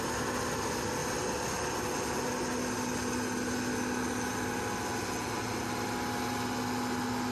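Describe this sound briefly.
John Deere 5830 self-propelled forage harvester running.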